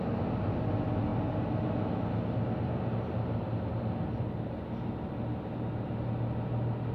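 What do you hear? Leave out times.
Mercedes-Benz Citaro C2 Euro 6 city bus under way, its diesel engine running steadily with the pitch rising and falling as it pulls away and changes speed.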